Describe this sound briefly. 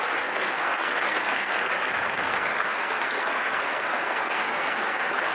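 Audience applauding, a steady, even clapping.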